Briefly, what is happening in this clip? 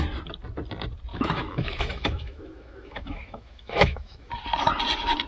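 Plastic dashboard trim and a brake controller module being pushed and worked into place by hand: a run of sharp plastic clicks and taps with scraping and rustling between them.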